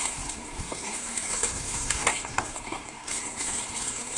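A small plastic packaging bag and a cardboard box being handled: light crinkling and rustling with a few faint clicks and soft knocks.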